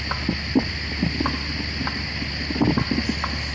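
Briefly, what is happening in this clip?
An animal clucking.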